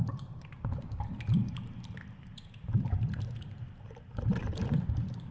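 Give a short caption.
Muffled underwater water noise picked up by a GoPro in its waterproof housing hanging on a line at depth.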